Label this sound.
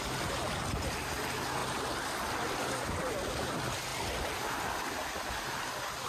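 wind and water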